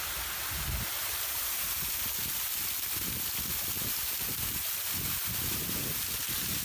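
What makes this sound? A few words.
waterfall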